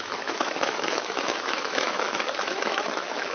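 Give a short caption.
Steady hiss of water during a flood, rain and rushing floodwater blending into one even noise.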